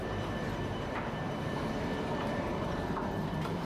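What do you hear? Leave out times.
Alstom Metropolis C751A metro train running, with a steady rumble of wheels on rail, a few faint steady tones and scattered light clicks.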